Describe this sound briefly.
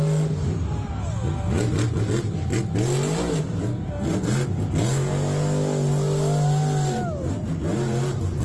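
Grave Digger monster truck's supercharged V8 engine revving up and down several times as the truck drives.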